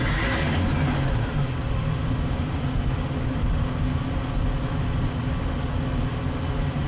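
Volvo Penta 5.0L OSI V8 sterndrive engine idling steadily, heard through the open engine hatch, just after starting. It is a little louder in the first second, then settles to an even idle.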